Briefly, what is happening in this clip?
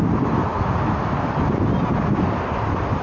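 Indistinct kids' voices over a steady low rumbling noise.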